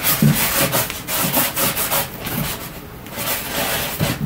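A paintbrush scrubbing over cardboard in brisk, scratchy strokes, a few a second, with a short lull a little past halfway. The brush is worked nearly dry, dry-brushing paint onto the board until the paint is used up.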